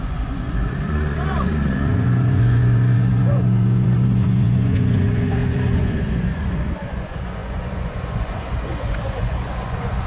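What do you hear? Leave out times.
Fishing boat's inboard engine idling steadily.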